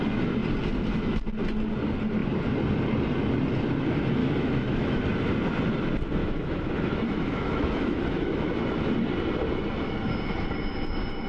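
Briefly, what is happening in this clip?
Long freight train of flat wagons rolling past close by: a steady, loud rumble of wheels on rail.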